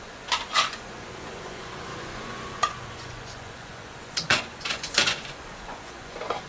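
A metal perforated ladle clinking and clattering against a steel pot and a china plate while boiled dumplings are scooped out and plated. The knocks come singly and in pairs, with a quick cluster about four to five seconds in.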